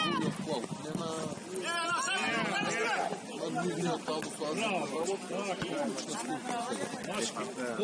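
Several voices calling and shouting across a youth football pitch, overlapping, loudest in the first three seconds, with a few sharp knocks.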